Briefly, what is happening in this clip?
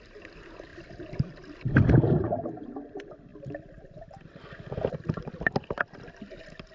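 Underwater camera sound while snorkelling over a reef.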